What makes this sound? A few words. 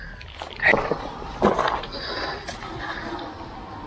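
water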